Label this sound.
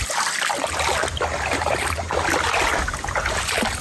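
rustling leaves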